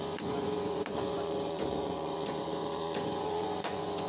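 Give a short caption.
A steady mechanical hum holding one pitch, with scattered sharp clicks and knocks over it.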